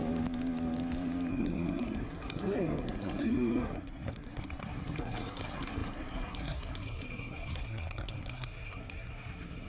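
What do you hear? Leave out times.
2023 KTM 300 XC's single-cylinder two-stroke engine being ridden hard, revving up and falling back again and again through the gears.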